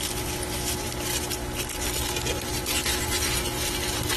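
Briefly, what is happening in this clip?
Hamster handling a lettuce leaf among wood-shaving bedding.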